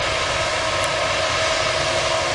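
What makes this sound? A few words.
jet engine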